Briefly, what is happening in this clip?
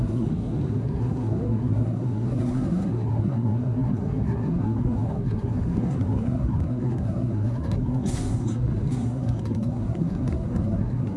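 Cabin noise inside a Rolls-Royce Trent XWB-powered Airbus A350 rolling along the runway after touchdown: a steady low rumble from the engines and the wheels on the runway.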